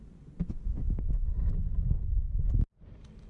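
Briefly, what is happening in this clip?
A few light crackles.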